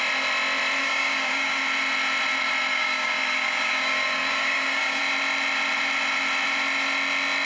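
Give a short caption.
Suzuki Gladius V-twin motorcycle engine running under way on a winding descent.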